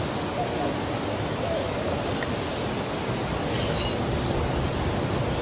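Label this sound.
ambient noise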